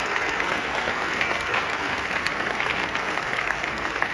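Large stadium crowd applauding, thousands of hands clapping in a dense, steady wash.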